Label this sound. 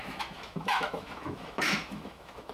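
seat upholstery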